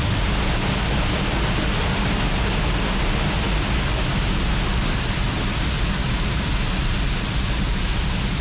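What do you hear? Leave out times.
Shelled corn pouring out of a hopper-bottom grain trailer through a steel pit grate: a loud, steady rushing hiss.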